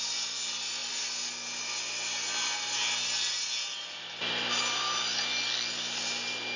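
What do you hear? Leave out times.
Table saw running and cutting wood, its standard blade nibbling out the waste between the first dado cuts in pass after pass, since no dado stack is used. The sound is steady.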